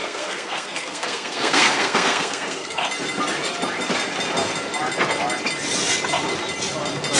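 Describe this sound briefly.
Open-air electric trolley car running along the track.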